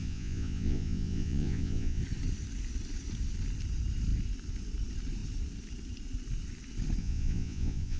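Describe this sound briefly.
Wind rumbling on a helmet- or bike-mounted GoPro's microphone while riding a mountain bike down a dirt trail, with tyre noise and small rattles from the bike. The level dips briefly a few times.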